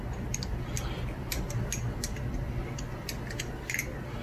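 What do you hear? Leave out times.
Butterfly knife with solid titanium channel handles, zen pins and a kukri blade being flipped.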